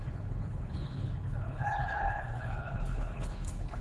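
A faint, drawn-out animal call about two seconds long, held on one pitch and then falling away, with a few faint clicks near the end.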